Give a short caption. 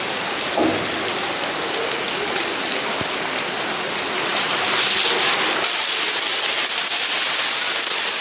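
Heavy rain pouring down, a steady hiss of the downpour hitting the ground.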